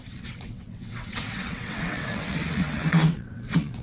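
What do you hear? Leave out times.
Blue painter's tape being peeled off the glass panes of a freshly painted door, unmasking the glass.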